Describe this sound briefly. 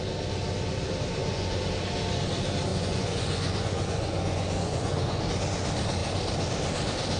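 Reading & Northern steam locomotive 425 approaching along the track, sounding its whistle in three long blasts.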